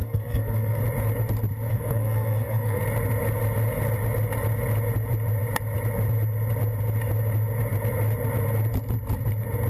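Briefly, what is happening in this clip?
Loud, steady rumble of a bicycle riding over wet pavement, picked up through a handlebar-mounted GoPro: road vibration and wind noise with a constant low hum, mixed with surrounding car traffic.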